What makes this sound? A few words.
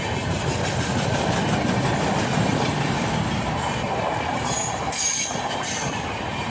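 train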